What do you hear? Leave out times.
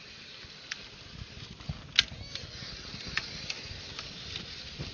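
Battery-powered Power Wheels Jeep Wrangler ride-on toy driving on pavement: its motor and hard plastic wheels make a steady whirring hiss over an uneven low rumble. Several sharp clicks come through.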